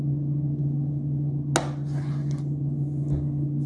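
A kitchen knife cutting through dense cake on a wooden cutting board, with one sharp knock of the blade on the board a little under two seconds in. A steady low hum runs underneath.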